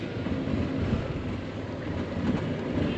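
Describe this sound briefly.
Single-cylinder Honda motorcycle engine running at low speed as the bike rolls slowly off, heard as a steady rumble through a helmet-mounted camera.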